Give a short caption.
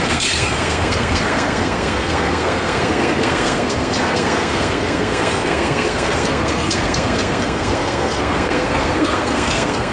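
Double-stack intermodal container train's well cars rolling past.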